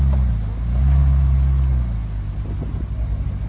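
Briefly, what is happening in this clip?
Ferrari California's V8 idling.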